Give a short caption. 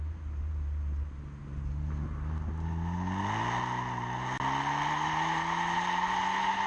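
Ford Focus ST's 2.0-litre turbocharged four-cylinder through a Mountune cat-back exhaust.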